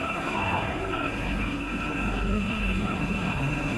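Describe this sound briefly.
Istanbul metro train moving through an underground station: a rumble.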